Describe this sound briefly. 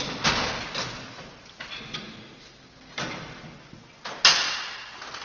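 Ambulance stretcher and its slide-out loading tray being pulled from the back of the ambulance: a series of about nine sharp metallic clanks and knocks, each ringing on in the echoing hall.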